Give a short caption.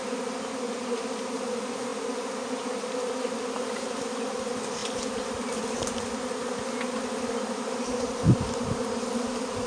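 Steady buzzing hum of a honey bee swarm as it is gathered by hand into a wicker basket.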